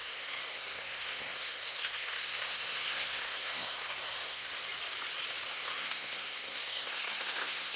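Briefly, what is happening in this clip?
Several battery-powered toy train engines running on plastic track: a steady whirring hiss of their small motors and gears.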